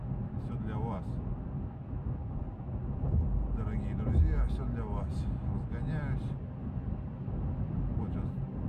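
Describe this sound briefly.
Steady low rumble inside the cabin of a Toyota Land Cruiser Prado 150 with the 2.8 turbodiesel, cruising at highway speed of about 130 km/h with the engine near 2,000 rpm.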